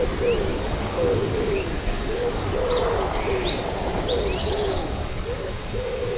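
A bird calling over and over near the nest in short, low, arched notes, about two a second. Fainter high chirps from a smaller bird come in the middle of the run, over a steady hiss of background noise.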